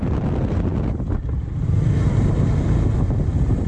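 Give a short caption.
KTM 390 Adventure's single-cylinder engine running steadily at road speed on a dirt road, with heavy wind and tyre noise.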